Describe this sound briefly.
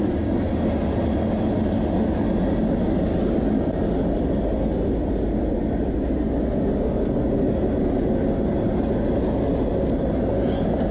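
Freight train of tank cars rolling past: a loud, steady rumble with a many-toned drone that holds unchanged throughout.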